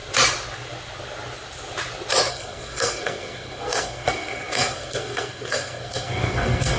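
A steel hook pick working the pin tumblers of a cylinder lock under tension, giving about ten sharp, irregular metallic clicks as the pins are lifted and set. A low rumble of handling noise builds near the end.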